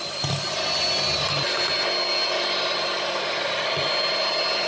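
Electric hand mixer running at a steady speed, its beaters whipping cream and milk in a glass bowl, with a steady high motor whine.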